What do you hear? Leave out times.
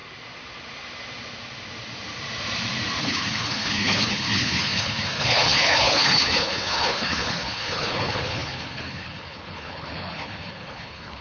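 Wizz Air Airbus A320-family twin-jet on its take-off roll, engines at take-off power, growing louder as it accelerates past with a high whine that drops slightly in pitch.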